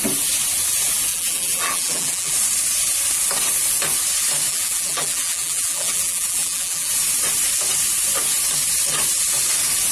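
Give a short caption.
Chopped chicken and green onion sizzling in hot oil in a nonstick frying pan, stirred with a spatula that clicks and scrapes against the pan.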